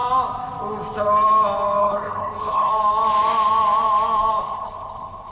Spanish Synagogue, jeruzalemska street
Cantor of the Brno Jewish community Arnošt Neufeld sings service in the Spanish Synagogue in Prague